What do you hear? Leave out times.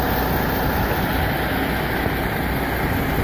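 MAN TGX 540 truck's diesel engine idling steadily, a continuous low rumble.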